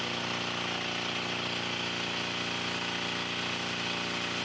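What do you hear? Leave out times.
Small stationary engine on a belt-and-pulley torque test rig running steadily at an unchanging speed.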